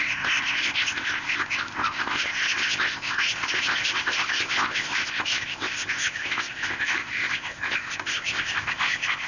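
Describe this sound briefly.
A flock of ducks quacking, many calls overlapping in a dense, continuous chatter.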